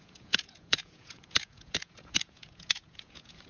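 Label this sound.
upholstery tools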